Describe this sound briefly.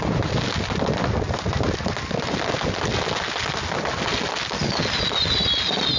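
Fireworks display going off in a rapid, continuous barrage of bangs and crackling from bursting aerial shells.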